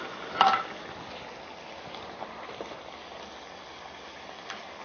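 Tortilla cups frying in hot oil in an enamel pot, a steady sizzle. A short clink of a utensil about half a second in.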